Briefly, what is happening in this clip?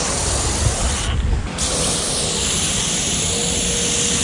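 Aerosol spray paint can hissing as paint is sprayed onto a wall in long strokes, stopping briefly several times between strokes.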